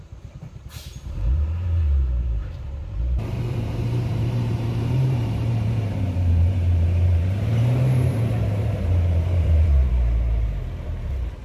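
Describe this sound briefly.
Diesel engine of a loaded Hino truck pulling hard up a steep dirt climb, its deep note wavering in pitch and rising for a moment before easing off.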